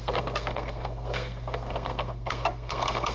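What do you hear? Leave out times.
Typing on a beige desktop computer keyboard.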